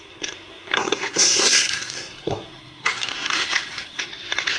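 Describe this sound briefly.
Dried tissue-paper papier-mâché shell crackling and crinkling in irregular bursts as a hand works inside it, pulling the deflated balloon mould free from the hardened paper.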